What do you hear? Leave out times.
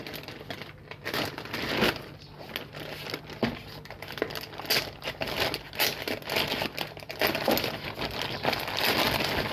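Thin plastic courier mailer bag crinkling and crackling as it is handled by hand and torn open, with irregular sharp crackles.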